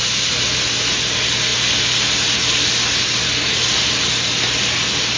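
Sliced vegetables with hoisin sauce sizzling in a hot non-stick frying pan, a steady hiss.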